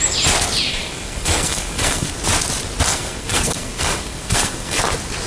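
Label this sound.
footsteps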